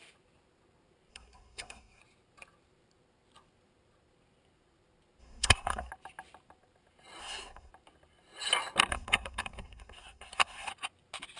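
Handling noise: a few faint clicks, then a sharp click about five and a half seconds in followed by a run of rubbing and scraping.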